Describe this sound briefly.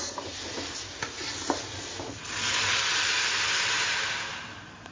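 Kitchen cooking sounds in several short cuts: spiced beef bubbling in an aluminium pressure cooker, metal clicks and clanks as the cooker's lid is fitted, and four bursts of hissing and splashing as boiled water is poured over rice.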